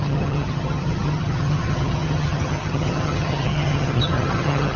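Steady low rumble of busy street noise, like road traffic, with no clear voices standing out.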